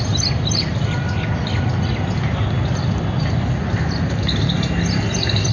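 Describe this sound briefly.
Birds chirping in quick runs of short, high notes, several times over, with a steady low rumble of outdoor background noise underneath.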